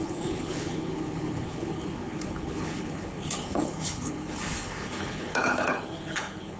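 Utensils and a bowl clinking and knocking against a steel mixing bowl as yogurt is tipped out onto onion paste: scattered light clicks, the sharpest about three and a half seconds in and a short cluster of knocks near six seconds, over a steady low hum.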